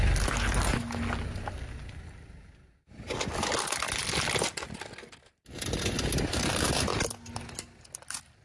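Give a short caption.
Objects crunching and cracking as a car's tyre rolls over and crushes them, with many sharp snaps. The sound comes in three separate takes, each cut off suddenly.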